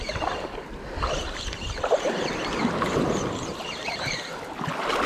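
Shallow seawater lapping and sloshing around a wading angler in light surf.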